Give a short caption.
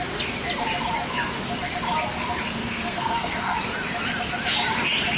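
Birds and insects calling.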